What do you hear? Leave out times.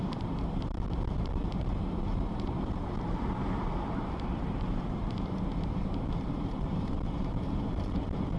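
Steady engine and road noise of a car driving slowly, heard from inside the cabin through a dashcam microphone, with no impact or crash.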